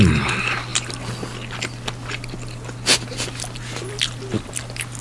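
A short, falling, hum-like vocal sound at the start, then faint, scattered clicks and smacks of a person chewing kielbasa sausage close to the microphone, over a steady low electrical hum.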